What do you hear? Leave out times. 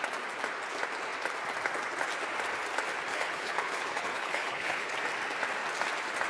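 Audience applauding: a short silence.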